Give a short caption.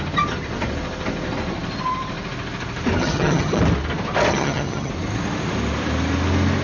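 Side-loading garbage truck, a 2018 Peterbilt 520 with a Labrie Automizer body, working at the curb: the engine runs under the hydraulic arm with several knocks and clanks. Later it is quieter and farther off.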